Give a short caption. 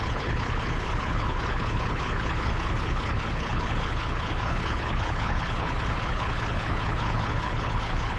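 Semi-truck's heavy diesel engine idling steadily: a constant low drone with a faint steady whine above it.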